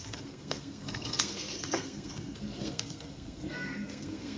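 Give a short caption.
Plastic craft wire strands being handled and threaded through a woven plastic basket by hand: irregular light clicks, taps and rustles as the stiff strands knock and slide against the weave.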